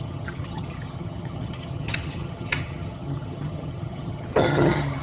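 Water at a rolling boil in a wide pan, bubbling steadily, with a few faint clicks and a brief louder noise near the end.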